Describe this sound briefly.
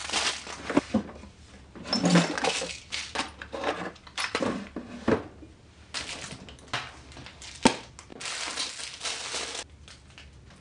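Rummaging through a workbench drawer: tools and plastic boxes of small metal parts rattling, scraping and clinking, with a single sharp knock late on.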